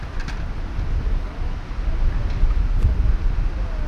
audresseles, strassenlaterne im wind
mittags, strassenlaterne im konstanten starkwind
fieldrecordings international:
social ambiences, topographic fieldrecordings